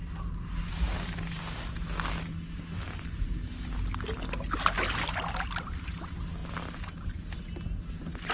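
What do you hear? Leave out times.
Water sloshing and splashing around a fishing kayak while a hooked bass is played on rod and line, in short scattered bursts over a steady low hum.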